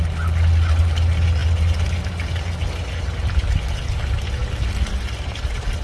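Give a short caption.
Water pouring steadily from the open drain valve of a travel trailer's 60-gallon fresh-water tank, splashing onto the ground as the tank empties.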